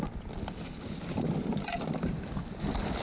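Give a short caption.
Gloved hands rummaging through a cardboard box of mixed items.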